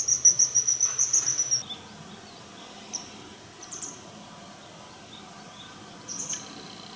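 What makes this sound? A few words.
kingfisher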